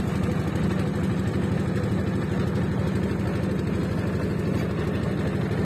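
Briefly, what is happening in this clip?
A boat's engine running steadily at an even speed, heard from on board, with a constant low hum.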